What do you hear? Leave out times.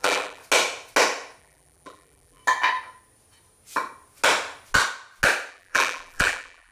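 Dead-blow hammer striking a 2x4 laid over a 6206 sealed ball bearing, driving the bearing into a mower spindle housing. About a dozen blows.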